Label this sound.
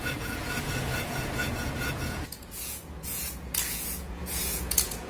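spray can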